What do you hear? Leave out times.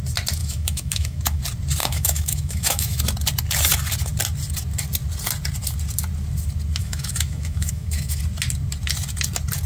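Sheet of origami paper being folded, pinched and creased by hand, with frequent small crinkles and crackles of the paper. A steady low hum runs underneath.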